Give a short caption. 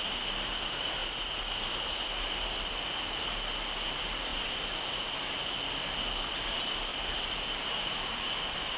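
Steady chorus of tropical forest insects, a continuous high-pitched buzzing layered at several pitches.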